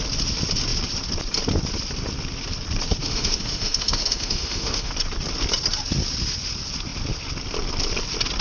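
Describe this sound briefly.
Giant Anthem X mountain bike descending a wet, muddy, rocky track at speed: wind buffeting the action camera's microphone, tyres rolling through mud and stones, and frequent irregular knocks and rattles from the bike over the rough ground.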